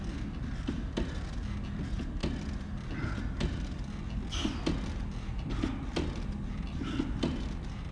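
Sit-ups on a padded decline bench: sharp knocks and clicks from the bench about once a second and short breathy exhales every few seconds, over a steady low rumble.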